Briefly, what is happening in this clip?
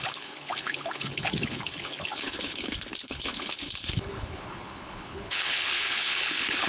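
Water splashing and sloshing with many small splashes.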